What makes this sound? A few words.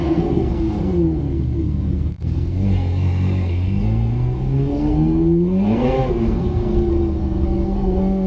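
car engine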